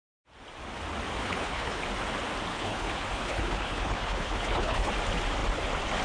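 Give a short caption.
Shallow, rocky mountain creek running.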